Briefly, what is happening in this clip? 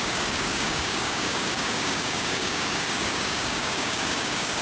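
Waterfall running: a steady, unbroken rush of falling water.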